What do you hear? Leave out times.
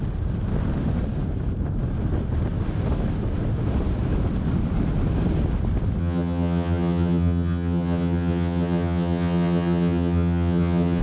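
Steady wind rushing over the microphone of a camera on a moving car, over the low rumble of the car's road and tyre noise.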